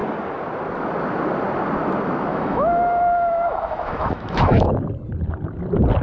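Steady rush of a waterfall, with a person's drawn-out whoop about three seconds in as he slides down the cascade. Loud splashing follows as he plunges into the pool, and the sound goes muffled as the microphone goes underwater near the end.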